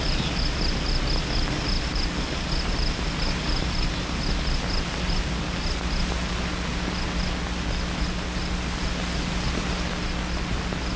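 Crickets chirping in a steady run of short, rapid pulses that thin out and stop near the end. Under them runs the hiss and steady low hum of an old 1950s film soundtrack.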